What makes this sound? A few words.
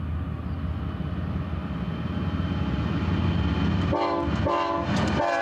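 freight train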